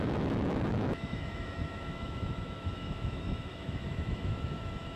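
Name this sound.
helicopter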